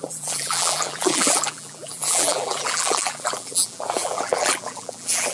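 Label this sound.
water splashing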